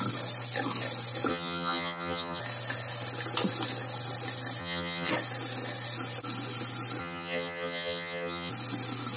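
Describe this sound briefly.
Bathroom tap running steadily into a sink.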